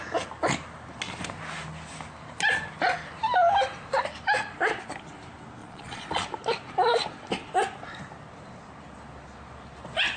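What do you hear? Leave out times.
Yorkshire terrier giving bursts of short, sharp whining yips and grunts.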